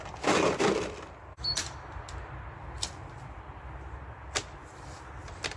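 A plastic crate of glass bottles set down on the ground, a loud clatter with the bottles clinking, just under half a second in. Then a few scattered clicks and knocks as a wooden-slatted folding chair is handled and opened.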